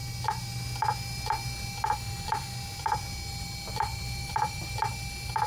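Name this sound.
hard drive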